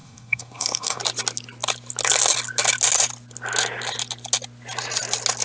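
Small clear plastic bead bags crinkling and rustling in the hands, in irregular crackly bursts that start about half a second in.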